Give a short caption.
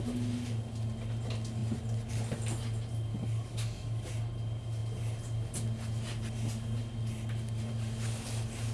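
Inside a Southeastern train carriage: a steady low hum and rumble with scattered light clicks and knocks.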